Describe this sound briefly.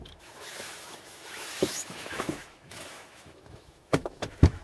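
Luggage and cases being handled and loaded into a car: irregular rustling, scraping, knocks and thumps.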